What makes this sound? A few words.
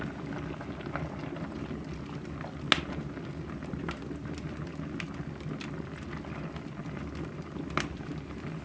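boiling pot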